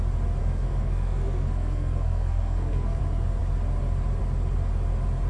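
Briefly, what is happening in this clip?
Diesel engine idling: a steady, even low rumble, heard from inside a standing passenger train carriage.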